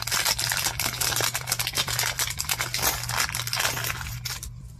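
Small plastic packet crinkling as it is pulled and torn open by hand, a dense run of crackles that stops about four and a half seconds in.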